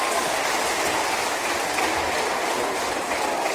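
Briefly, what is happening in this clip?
Audience applauding in a hall, a dense, steady clapping that slowly dies down.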